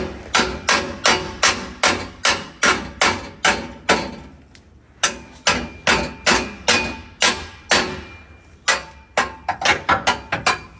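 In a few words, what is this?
hammer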